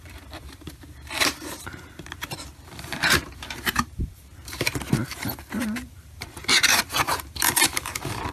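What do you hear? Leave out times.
Hands opening a cardboard figure box and handling the clear plastic packaging inside: scattered taps, scrapes and rustles.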